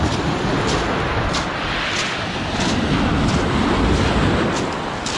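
Sea waves breaking and washing up a pebble beach, with wind buffeting the microphone, the surge swelling about halfway through. Short crunches of pebbles underfoot come at walking pace, about two a second.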